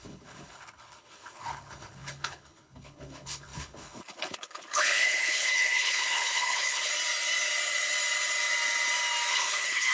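Random orbital sander starts about halfway through and runs steadily with a high whine, sanding a wooden skateboard deck with 220-grit paper. Before it starts there are light handling knocks and rubbing.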